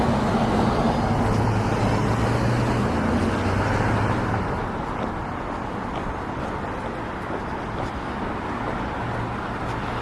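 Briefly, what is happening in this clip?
Street traffic, with a vehicle passing close by.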